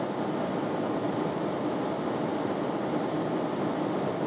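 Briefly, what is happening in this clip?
Cabin sound of a Dodge Charger V6 running flat out near its 240 km/h top speed: a loud, steady rush of wind and road noise over the engine's drone at high revs.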